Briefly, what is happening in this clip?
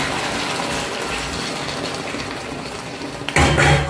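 Marinated beef and its sauce sizzling loudly in a hot frying pan with green beans, the sizzle slowly dying down.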